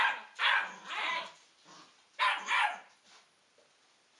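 Puppy barking: three sharp barks in the first second and a half, then two more in quick succession at about two and a half seconds.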